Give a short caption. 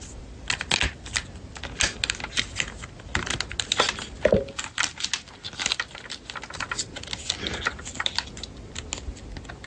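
Scattered light plastic clicks and taps as the articulated plastic fingers of a large Haslab Marvel Legends Sentinel figure are bent around a smaller Wolverine action figure.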